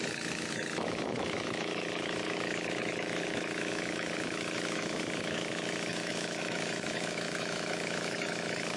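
Small engine-driven water pump running steadily, pumping water into a flood-barrier tube.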